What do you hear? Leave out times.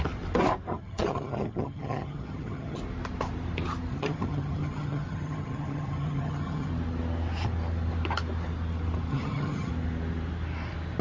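A steady low mechanical hum runs under the clicks, crinkles and knocks of a toy's cardboard and plastic packaging being handled.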